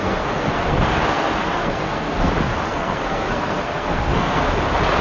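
Storm runoff rushing as it spills over a sediment-basin berm and starts down a paved road: a steady, even rush of water, with wind buffeting the microphone.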